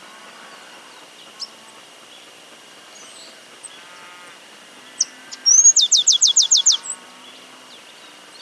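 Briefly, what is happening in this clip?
Cachilo chaqueño (stripe-capped sparrow) singing.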